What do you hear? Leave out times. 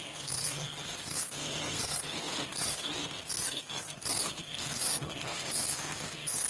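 Fully automatic servo-driven KF94 fish-shaped mask production line running at production speed.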